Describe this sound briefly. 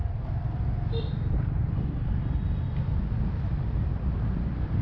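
Motorbike riding through city street traffic: a steady low rumble of engine and wind buffeting the microphone.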